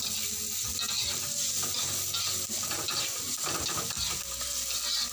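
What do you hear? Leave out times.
Chopped onions sizzling in hot oil in a wok, stirred with a spatula that scrapes and taps repeatedly against the pan.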